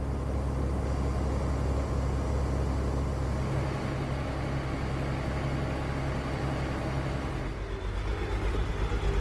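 Ursus 1614 Turbo tractor's six-cylinder turbodiesel engine running steadily at idle. About eight seconds in, the sound changes to a closer engine note with an even low pulsing beat.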